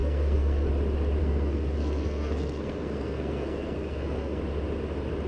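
Steady rush of a river's current flowing over a rocky bed, with a low rumble underneath.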